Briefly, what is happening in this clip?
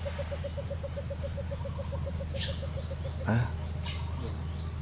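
Steady high-pitched insect drone.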